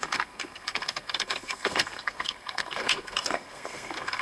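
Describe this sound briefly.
Irregular light plastic clicks and rattles as wiring-harness connectors are handled and clipped onto the back of a Mercedes-Benz GL450's A/C control unit.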